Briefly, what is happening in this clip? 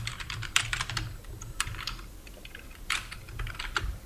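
Typing on a computer keyboard.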